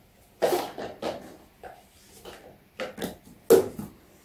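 Plastic party cups tapping and clacking as they are set onto a stacked cup pyramid, one after another: a string of light, irregular taps, the loudest a little before the end.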